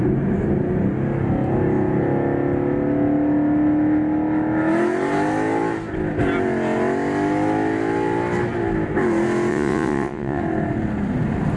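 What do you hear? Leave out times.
Ford Mustang engine under hard acceleration with a manual gearbox, heard from inside the cabin.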